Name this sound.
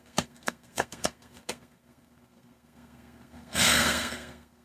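playing cards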